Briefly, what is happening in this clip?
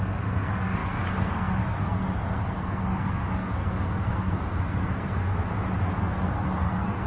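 A steady low motor hum with no change in pitch, with a faint fast ticking high above it.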